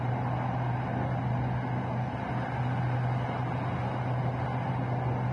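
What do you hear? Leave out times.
SRT Red Line electric commuter train running at steady speed, heard inside the passenger car: an even running noise with a constant low hum.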